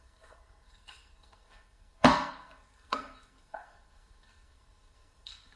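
Knocks and clunks of containers being handled: a metal can of multi-purpose thinner is put down and a plastic bottle picked up. One loud knock comes a little over two seconds in, a second about a second later, then lighter taps.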